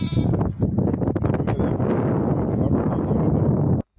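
A goat bleats once, briefly, at the start, followed by loud, rough rustling noise that cuts off abruptly at the end.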